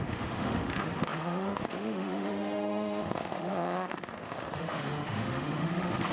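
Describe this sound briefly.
Rally car engines revving hard as several cars pass one after another on wet tarmac, the pitch climbing and dropping repeatedly through gear changes and throttle lifts. The first car is a Honda Civic hatchback accelerating away.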